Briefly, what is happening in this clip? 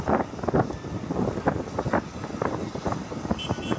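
Loud, irregular wind buffeting on the microphone with road noise from an electric scooter riding at about 40 km/h, gaining speed slightly.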